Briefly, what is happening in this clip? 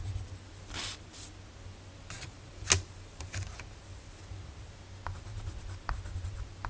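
Coloured pencils in use: irregular small clicks and taps of pencils being handled and set down, with some pencil scratching on paper.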